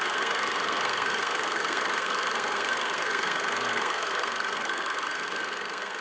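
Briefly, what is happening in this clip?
A machine running steadily.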